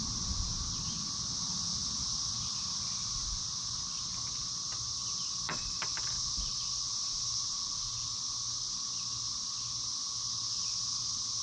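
Steady, high-pitched chorus of insects. A pair of sharp knocks comes about five and a half seconds in and another near the end, from work on the wooden coop frame.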